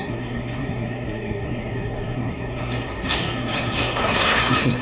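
A metal fork scraping and clinking on a plate in two short bouts in the second half, over a steady low hum.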